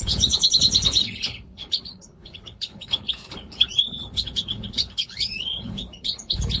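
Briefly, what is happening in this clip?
Major goldfinches twittering and singing.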